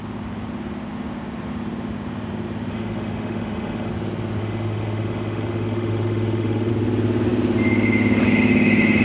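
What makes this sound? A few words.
freight train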